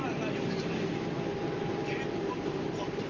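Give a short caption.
Tour boat's engine running steadily with a low rumble and a steady hum.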